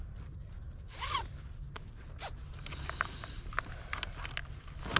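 A zipper on a bike saddlebag being pulled open in several short rasping strokes, with sharp handling clicks in between.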